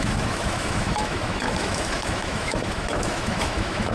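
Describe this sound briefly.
A small stainless steel cup knocking and clinking against an aluminium pan as filled hotteok are pressed flat.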